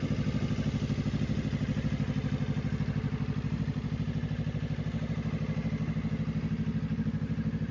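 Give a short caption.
Suzuki GSX250R's 248 cc parallel-twin engine idling steadily.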